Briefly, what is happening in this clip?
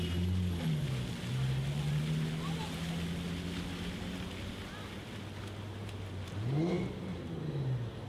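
Splash-pad fountain jets spraying onto wet pavement as a steady hiss, under a low vehicle motor hum whose pitch rises and falls several times.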